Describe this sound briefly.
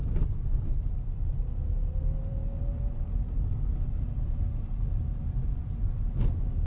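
Car driving on city streets: a steady low rumble of engine and road noise, with a faint whine that rises and falls in pitch as the car speeds up and slows.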